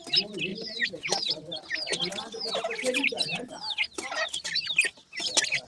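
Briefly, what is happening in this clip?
Young dakhni teetar (grey francolin) chicks calling almost without a break: a busy stream of short high chirps mixed with lower clucking notes.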